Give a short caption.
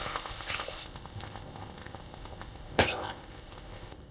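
Thick blended mushroom soup pouring into a steel pan.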